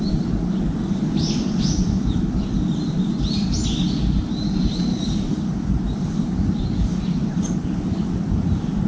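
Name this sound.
bird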